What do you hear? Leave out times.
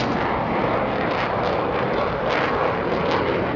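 RAF Eurofighter Typhoon's twin Eurojet EJ200 jet engines running in reheat (afterburner).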